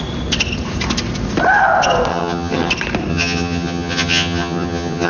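Tennis rally on a hard court: the ball struck back and forth in sharp hits, with a player's long shriek falling in pitch on a stroke about one and a half seconds in and again near the end.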